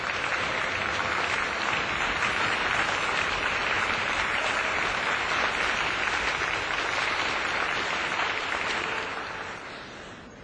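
Audience applauding steadily, dying away over the last couple of seconds.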